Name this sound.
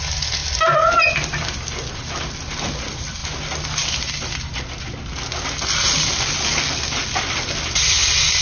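sizzling food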